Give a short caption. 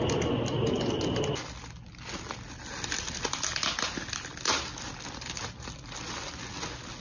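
Light typing on a laptop keyboard over a steady low hum.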